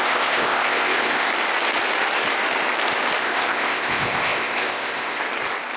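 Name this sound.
applause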